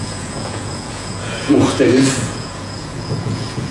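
A cricket chirping steadily in the background as a faint, regularly pulsed high tone. About halfway through come two short, louder sounds close together.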